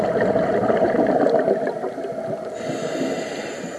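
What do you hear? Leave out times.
Scuba diver breathing through a regulator.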